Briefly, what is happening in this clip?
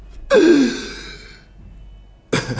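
A man laughing under his breath in short breathy bursts.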